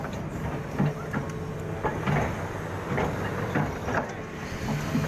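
A machine's engine running steadily with a low hum, with irregular sharp knocks and clicks about once a second.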